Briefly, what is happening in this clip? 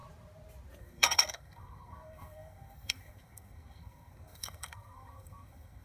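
Metal spoon clinking against a small glass bowl while scooping seasoning powder and white sugar.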